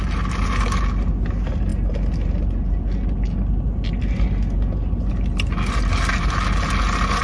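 Steady low rumble of a car cabin, with a light hiss coming and going over it, strongest briefly near the start and again from about five and a half seconds in.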